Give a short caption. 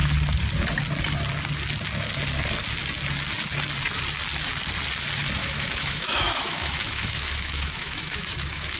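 Steady hiss of wind and falling snow on a phone microphone during an open chairlift ride.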